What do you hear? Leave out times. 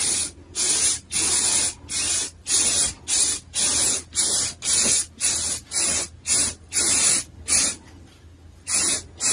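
Aerosol spray paint can spraying.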